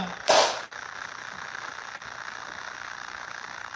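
A man's single short, sharp gasp of breath about half a second in.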